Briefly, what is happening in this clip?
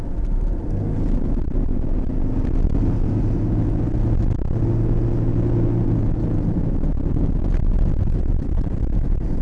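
Car engine and road rumble heard from inside the cabin while driving, a loud, continuous low drone with the engine's hum coming and going as the speed changes.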